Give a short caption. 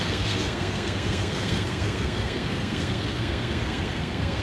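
Freight train of tank cars and autorack cars rolling past close by: a steady rumble and clatter of steel wheels on rail.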